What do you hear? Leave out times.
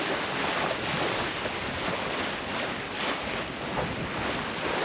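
Sea water rushing and splashing along the hull of a Catalina 387 sailboat under sail, mixed with wind buffeting the microphone.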